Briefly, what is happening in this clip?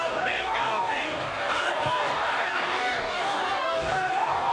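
Crowd of spectators shouting and cheering, many voices overlapping, with occasional low thumps.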